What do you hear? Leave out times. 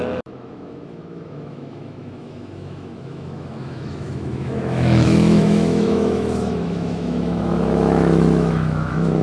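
Sport motorcycles passing one after another through a bend, each engine revving and its pitch swelling and falling as the bike goes by. There are about five passes, and the sound breaks off abruptly between some of them.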